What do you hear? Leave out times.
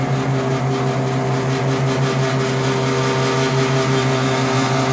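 Metal lathe running with a steady hum while facing off a steel wheel hub.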